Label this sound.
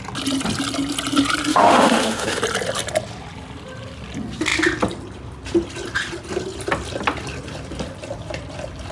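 pouring liquid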